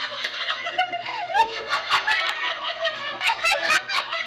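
Several people laughing loudly.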